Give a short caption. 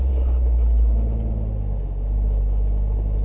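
Jeep Wrangler JK's V6 engine working up a dirt trail at low speed. Its pitch steps up and down several times with the throttle.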